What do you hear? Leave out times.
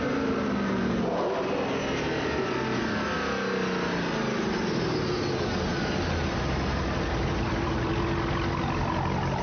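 A supercar engine revving hard several times.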